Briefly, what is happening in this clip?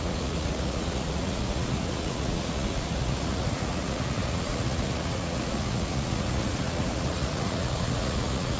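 Waterfall pouring into a rocky gorge and churning through whitewater below: a steady rush of falling water that does not change.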